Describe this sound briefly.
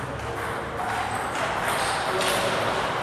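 Table tennis balls clicking irregularly against bats and tables, over faint background voices.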